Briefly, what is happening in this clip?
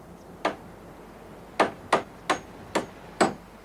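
Hammering: about sixteen sharp blows in runs of four to six, with short pauses between runs and the last blows the loudest.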